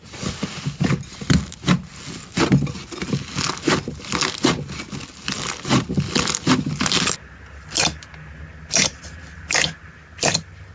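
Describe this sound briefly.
Hands pressing and poking slime, making a run of crackling clicks and sharp pops.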